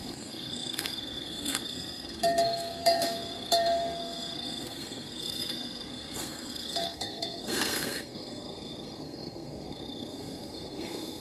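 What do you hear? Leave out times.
Insects trilling steadily at a high pitch.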